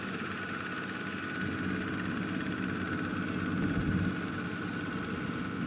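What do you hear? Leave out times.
Kubota RT120 power tiller's single-cylinder diesel engine running under load as the walk-behind tractor pulls its trailer through mud, with a steady high whine alongside; the engine note shifts abruptly a few times.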